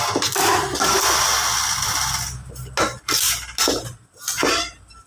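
Plastic rice paddle stirring and scraping grated coconut and taro in a pot: a steady rustle, then a few short sharp clicks and knocks in the second half.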